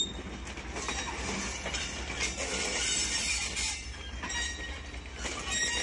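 Millat Express passenger coaches rolling past, their wheels grinding and squealing against the rails over a steady heavy rumble. The friction noise comes from track in poor condition.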